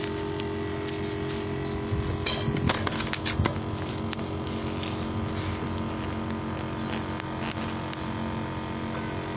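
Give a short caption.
Small pump running with a steady hum as it pressurizes a large plastic water bottle, with a few light clicks along the way.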